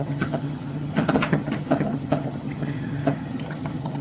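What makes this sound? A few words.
clicks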